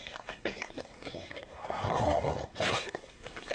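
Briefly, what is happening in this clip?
A pug grunting and snorting.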